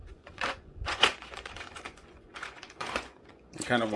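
Several separate sharp clicks and taps of hard plastic as action-figure parts are handled.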